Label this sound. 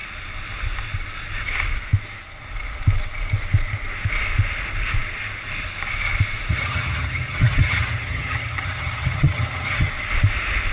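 wind noise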